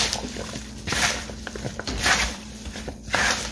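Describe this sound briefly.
Hands massaging chopped kale dressed with olive oil in a plastic bowl.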